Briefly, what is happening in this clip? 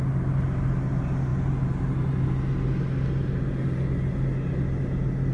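Car engine idling with a steady low hum, heard from inside the car's cabin.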